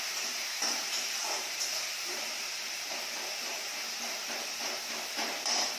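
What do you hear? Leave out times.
Ground masala paste frying in oil in a kadhai on a gas stove, sizzling steadily while a ladle stirs and scrapes against the pan with scattered clicks.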